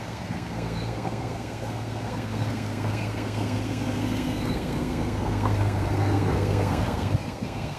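A distant engine humming steadily, growing louder about six seconds in and then fading, like a vehicle passing by.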